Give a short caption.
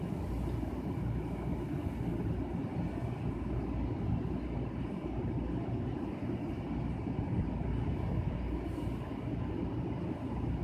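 Long Island Rail Road electric commuter train alongside the platform: a steady, loud rail rumble with thin high tones running over it.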